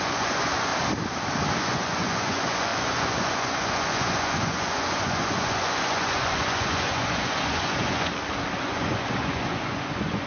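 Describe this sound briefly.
Water of a large multi-jet fountain rushing and splashing down into its pool, a loud steady spray noise.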